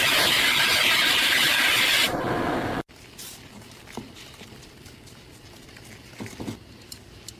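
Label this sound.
sandblaster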